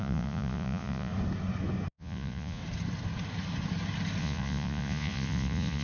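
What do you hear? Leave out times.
Kubota DC95 combine harvester's diesel engine running steadily as it harvests rice.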